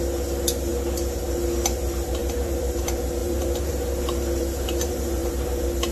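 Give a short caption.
Light, irregular metal ticks and clicks, about a dozen of them, from a hand tool prying and working a bracket loose on a chainsaw's sheet-metal exhaust pipe.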